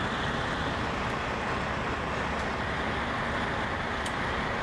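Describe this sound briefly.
Fire apparatus engines running, a steady loud mechanical din.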